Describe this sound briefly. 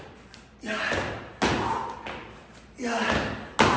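Kettlebell snatch jumps on a concrete garage floor.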